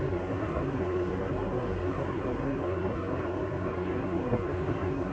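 AirSep NewLife oxygen concentrator running: a steady compressor hum with a faint constant whine.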